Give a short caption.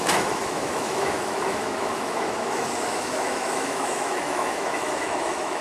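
Hokuso Railway 9000 series electric train pulling away.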